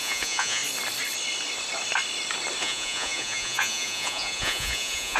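Crickets and other night insects chirring steadily at a high pitch, with a few sharp clicks or snaps scattered through.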